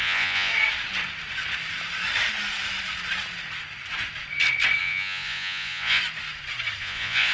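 Rally car engine and tyre and road noise on snow heard from inside the cabin, the engine note wavering, then dropping about seven seconds in and climbing again as the car slows for a right-angle corner. A short sharp click with a brief beep about halfway through.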